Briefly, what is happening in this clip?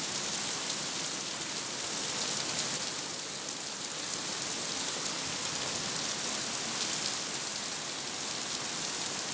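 Heavy rain falling steadily on concrete, cars and leaves, with runoff pouring off a roof edge and splashing onto a car roof. An unbroken hiss with no breaks or sudden sounds.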